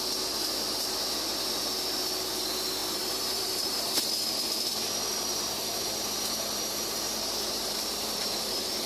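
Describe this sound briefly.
Steady, loud machine drone with a high-pitched whine that wavers slightly in pitch over a low hum, typical of ventilation blowers and welding power sources.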